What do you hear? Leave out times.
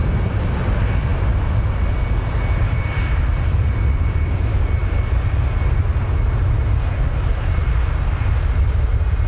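Airbus A319-112's CFM56 turbofan engines spooling up for the takeoff roll.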